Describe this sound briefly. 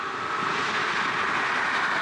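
Electric multiple-unit passenger train approaching and passing at speed.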